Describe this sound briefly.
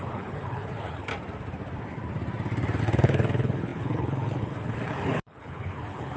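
Busy street traffic noise.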